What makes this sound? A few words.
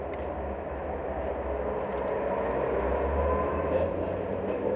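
background noise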